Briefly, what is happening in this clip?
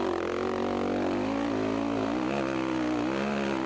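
Race quad (ATV) engine running hard under load, its pitch rising and falling continually with the throttle over rough desert track. Scattered sharp clicks sound over the engine.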